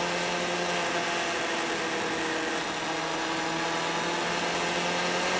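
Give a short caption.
Motorbike engine running under way, heard from the rider's seat over a steady rush of wind and road noise.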